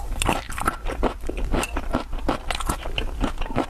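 Close-miked chewing of a raw garlic clove: a rapid run of crisp, crunchy bites, a few a second.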